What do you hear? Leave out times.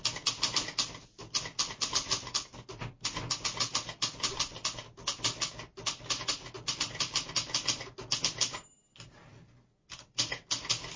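A 1960s Royal Mercury portable manual typewriter being typed on fast.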